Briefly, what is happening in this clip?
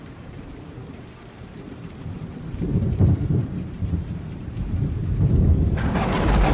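Heavy rain with thunder.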